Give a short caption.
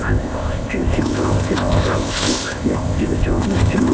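Voices talking over the steady low rumble of a boat at sea, with wind and water noise on the microphone.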